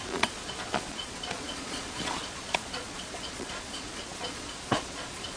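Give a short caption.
Winterhalder & Hofmeier drop dial regulator clock's deadbeat escapement ticking faintly and evenly, with a few louder, irregular clicks over the ticking.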